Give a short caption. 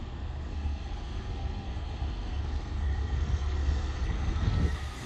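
Class 37 diesel locomotive with its English Electric V12 engine running as it hauls an engineering train of tank wagons toward and past, the low rumble growing steadily louder as it nears.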